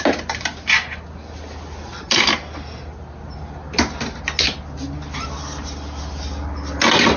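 3D-printed plastic parts dropped into a cardboard box of other printed parts, clattering: a string of sharp clacks spread out, the loudest a short rattling cluster near the end as a long arm piece lands.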